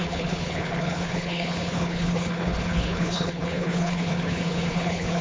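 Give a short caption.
Pressed baking soda crumbled and rubbed between fingers, giving many faint, soft gritty crunches as the powder breaks and sifts. A steady low hum runs under it and is louder than the crunching.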